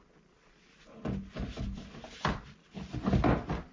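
A TV stand base being worked into the notches on the back of an LG CX OLED TV: a run of dull clunks and rubbing as it is pushed in at an angle. It starts about a second in, and the loudest knock comes about three and a half seconds in.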